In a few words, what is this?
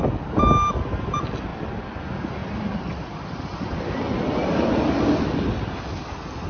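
backup alarm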